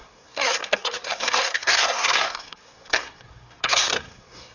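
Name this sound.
snow shovel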